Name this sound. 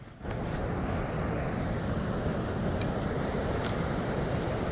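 motorcycle, surf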